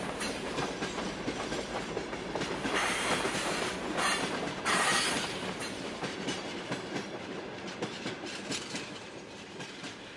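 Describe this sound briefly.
A train crossing a railway bridge.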